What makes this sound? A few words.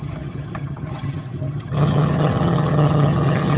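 boat engine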